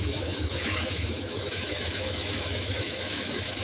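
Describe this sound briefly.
Chicken and vegetables sizzling in hot oil in a nonstick wok as they are stir-fried, with a few sharp knocks of the spatula against the pan, two of them louder than the rest.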